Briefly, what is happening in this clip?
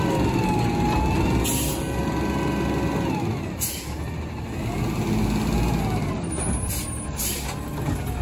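Autocar ACX garbage truck with a McNeilus Meridian front-loader body working: the diesel engine revs up and down several times to drive the hydraulics, with a whine that rises and falls in pitch as the loader arms work, and a few short air hisses.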